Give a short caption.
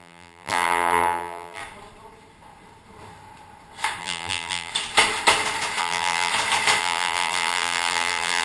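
Airsoft gunfire in an echoing concrete stairwell.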